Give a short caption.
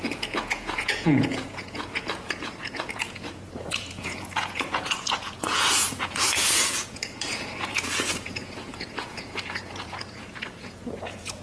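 Close-up eating sounds: chewing mouthfuls of chili stir-fried octopus and rice, and sucking in strips of stir-fried vegetable from chopsticks. The sounds come in bursts with quieter pauses between them.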